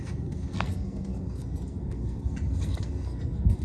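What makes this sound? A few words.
wind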